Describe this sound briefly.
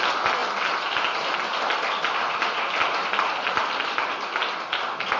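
Audience applauding: many hands clapping at a fairly even level.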